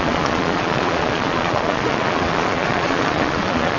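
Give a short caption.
Stream water rushing and splashing over rocks, a steady watery rush.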